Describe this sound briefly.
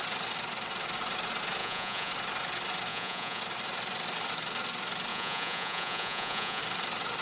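Small-factory metalworking machinery running steadily: a dense mechanical din with several steady hums.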